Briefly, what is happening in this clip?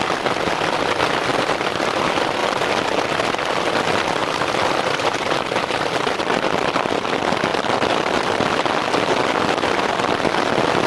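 Hail and heavy rain drumming on a tarp overhead, heard from underneath as a loud, dense, unbroken clatter.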